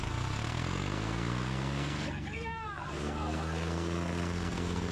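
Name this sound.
tractor engine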